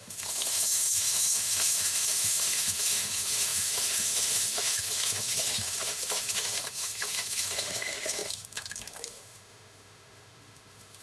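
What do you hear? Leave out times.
A couple of sharp knocks.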